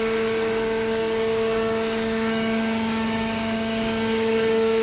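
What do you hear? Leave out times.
Horizontal cardboard baler running.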